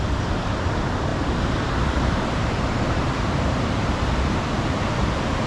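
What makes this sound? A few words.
waterfall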